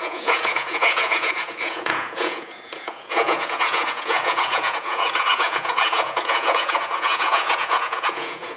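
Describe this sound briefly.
Hand file rasping over the edge of a metal milling-machine clamp in repeated back-and-forth strokes.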